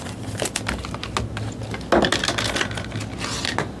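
A freshly opened pack of chrome trading cards being handled: soft crinkles and light clicks as the cards slide against each other, with a sharper click about two seconds in and a few small ones near the end.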